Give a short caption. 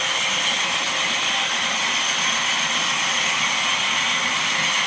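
HO scale model freight train of Walthers Norfolk Southern 53-foot gondolas rolling along the layout track: a steady rolling noise of small metal wheels on the rails.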